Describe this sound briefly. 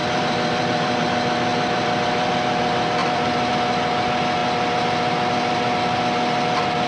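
Allis-Chalmers 8070 tractor's six-cylinder diesel engine running steadily under load while pulling a disc.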